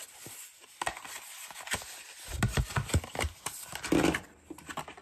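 Cardboard packaging being handled: scattered rustles, light scrapes and taps as a computer mouse is slid out of its cardboard sleeve and insert, with a cluster of soft knocks midway.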